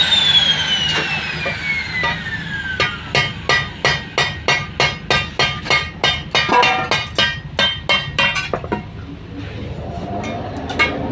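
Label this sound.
power tool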